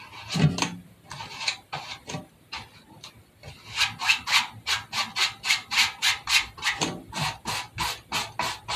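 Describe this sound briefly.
Paintbrush stroking back and forth over a paper picture glued onto a can.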